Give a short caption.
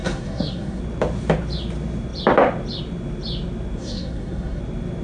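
Books knocking against each other and the tile floor as they are stood upright in a row.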